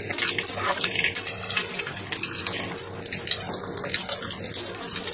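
Whole green bell peppers shallow-frying in oil in a nonstick pan: a steady sizzle with irregular crackles and spits of the hot oil.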